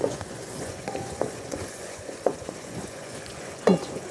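Minced meat and onions frying quietly in a non-stick pan, stirred with a wooden spoon that knocks and scrapes against the pan a few times, the loudest knock about three and a half seconds in.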